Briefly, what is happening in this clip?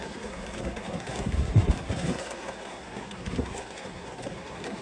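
Heavy rain falling steadily, an even hiss, with several low rumbles swelling and fading.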